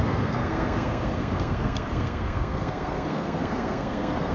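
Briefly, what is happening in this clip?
City street traffic noise heard from a moving bicycle, steady throughout.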